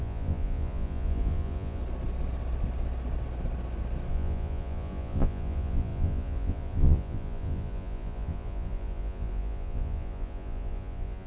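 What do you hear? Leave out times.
Jeep Cherokee XJ engine running at low, steady revs as the vehicle crawls up a rough dirt track.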